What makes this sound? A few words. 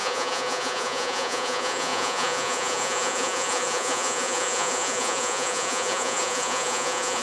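milling machine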